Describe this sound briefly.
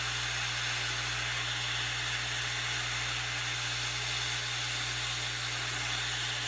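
Hot air rework gun blowing a steady rush of hot air onto a surface-mount component on a laptop logic board, heating it to melt its solder so it can be lifted off. A steady low hum runs underneath.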